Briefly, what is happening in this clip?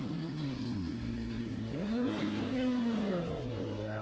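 Suzuki GSX-S1000's inline-four engine pulling away from a stop and revving up through the gears, its pitch rising and falling with each change.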